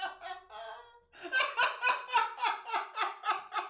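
A man laughing hard, breaking into a long run of rapid, even bursts of laughter, about four a second, after a brief lull about a second in.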